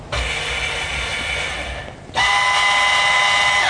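Electric adjustment motor of a bike-fitting rig running as the saddle height is set. It runs in two stretches: a quieter steady hum for nearly two seconds, a brief stop, then a louder, higher steady whine for about a second and a half.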